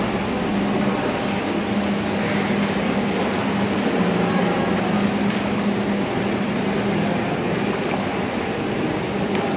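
Steady hum of ventilation machinery in an indoor pool hall: an even air noise under a low drone, with a few faint clicks.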